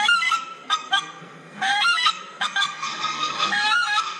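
Hand-blown goose call sounded in quick runs of short honks and clucks, a few calls to a run with brief gaps between, mimicking the calling rhythm of wild geese.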